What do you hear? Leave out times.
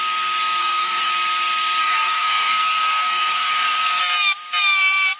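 Handheld rotary tool with a small grinding bit, grinding out a square hole in a car's painted metal trunk lid.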